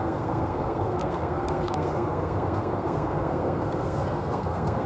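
A horse-drawn carriage moving over a sand arena: a steady rumbling noise, with a few faint clicks about a second in.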